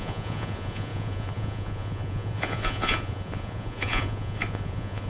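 A few light metal clinks of utensils or tin dishes being handled, a cluster about two and a half to three seconds in and two more about four seconds in, over a faint steady hum.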